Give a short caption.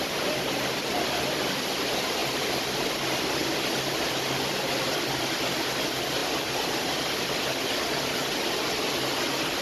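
Steady, unbroken rush of falling water, like a waterfall, with no change or break.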